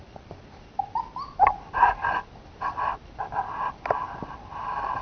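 Three-week-old puppies whimpering and squealing in short high-pitched bursts, starting about a second in with a few rising whines, while they tussle with each other.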